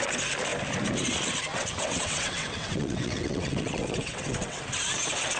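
Radio-controlled monster trucks racing flat out on pavement: electric motors and gearboxes running under full throttle, with knocks and clatter as the trucks hit and land off wooden jump ramps.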